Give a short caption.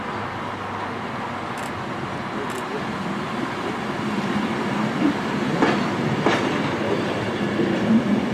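Train of Mk2 passenger coaches rolling past close by, with a steady rumble of wheels on rail.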